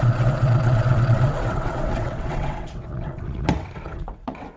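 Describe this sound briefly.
Electric Eel Model C sectional drain-cleaning machine running, its motor spinning the cable into a clogged kitchen and laundry drain line.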